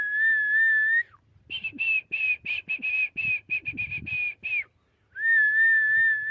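A person whistling: one long steady note, then a quick run of short whistles at about four a second, then another long note that drops off in pitch at its end.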